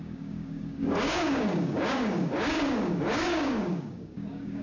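Suzuki GSX-S750's inline-four idling through a custom aftermarket slip-on exhaust. It is then blipped four times in quick succession, each rev rising and falling in pitch, before dropping back to idle. This is a test of the exhaust's note.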